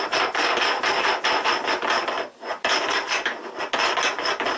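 Outer sleeve of a Metabo Futuro keyless drill chuck spun by hand off the threaded chuck body, the steel parts grating and rattling against each other in a fast run of scrapes, with a short break about two and a half seconds in. The sleeve has just broken loose after heating and hammering.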